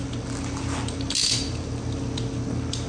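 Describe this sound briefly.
Metal clicks and clinks of a socket, ratchet wrench and nuts being fitted onto the fan motor shaft.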